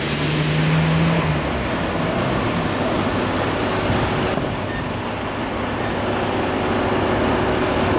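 Heavy-haul vessel-bridge transport rolling slowly past, a steady noise of its tyres and engines, with a brief low hum in the first second or so.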